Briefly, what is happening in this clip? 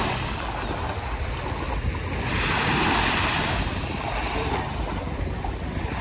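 Small waves breaking and washing up on a sandy beach.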